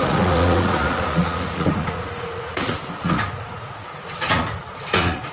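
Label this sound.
tyre changer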